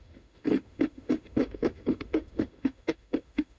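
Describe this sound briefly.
Close-miked biting and wet, sticky chewing of a soft food thickly coated in yellow sauce: fast runs of mouth clicks and smacks, with a few short pauses.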